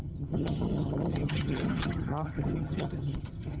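Wind rumbling on the microphone, with scattered sharp clicks and knocks from a baitcasting rod and reel being cast and handled.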